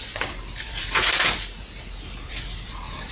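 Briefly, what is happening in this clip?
Card and paper pages of a handmade journal being turned by hand: a few short papery swishes.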